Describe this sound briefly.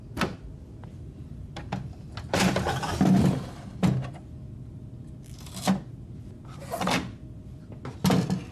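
Handling of a Lexmark optional paper tray unit: scattered plastic clicks and knocks, rustling as cardboard packing is handled in the drawer.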